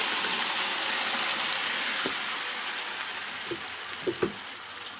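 Blended wet chili spice paste hitting hot oil in an aluminium wok: a loud sizzle that slowly dies down, with a few short crackles in its second half.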